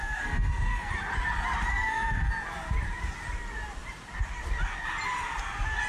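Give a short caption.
Many gamecocks crowing from all around, one call after another overlapping with no break.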